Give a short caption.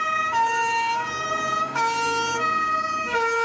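German fire-truck two-tone sirens sounding, the high and low notes alternating steadily.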